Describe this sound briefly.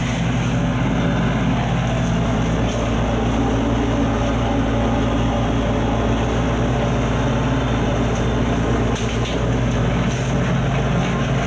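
Kubota U-40 mini excavator's diesel engine running steadily at working throttle, driving a hydraulic flail mower attachment that shreds tangled vines and brush, a continuous mix of engine drone and whirring, chopping noise.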